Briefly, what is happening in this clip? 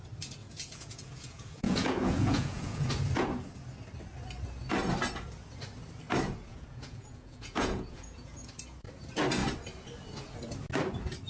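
Metalwork on a ship propeller.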